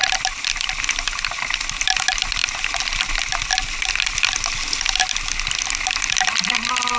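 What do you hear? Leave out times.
Dense, rapid crackling of raindrops striking the motorcycle rider's camera and its microphone, with a faint steady motorcycle engine underneath.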